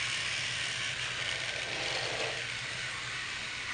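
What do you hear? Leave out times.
Battery-powered Thomas TrackMaster toy engines running on plastic track.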